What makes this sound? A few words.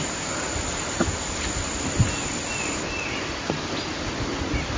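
insect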